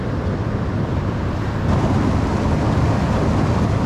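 River rapids rushing over rocks: a steady loud roar of whitewater that gets louder about two seconds in.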